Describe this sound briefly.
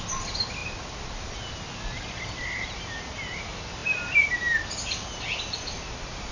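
Small birds singing and calling, a scatter of short chirps and twittering phrases, picked up by a trail camera's microphone.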